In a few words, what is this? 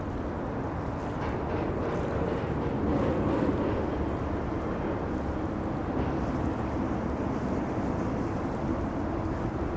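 river and traffic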